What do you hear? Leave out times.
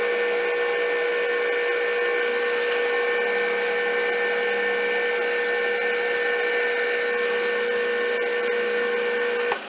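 Wood lathe running steadily at its lowest speed for buffing.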